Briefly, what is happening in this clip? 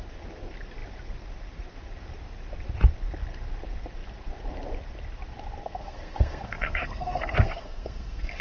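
Muffled underwater water noise inside a GoPro's waterproof housing.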